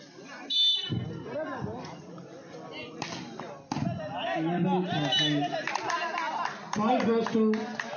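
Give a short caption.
Crowd of spectators talking and shouting over one another.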